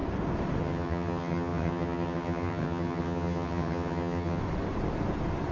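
Steady low background rumble and hiss with no distinct events: room tone.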